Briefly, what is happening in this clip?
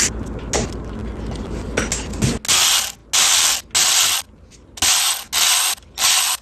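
Ratchet with a T30 Torx bit loosening the bolts of a cover on a Porsche Cayman S flat-six engine.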